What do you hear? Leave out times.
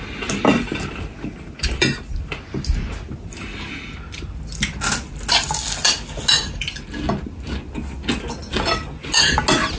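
Cutlery and plates clinking and scraping as people eat: many short, irregular clicks and taps.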